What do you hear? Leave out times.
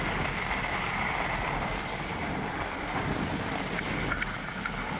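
E-bike ridden over packed snow: wind buffeting the microphone over a steady rush of tyre noise.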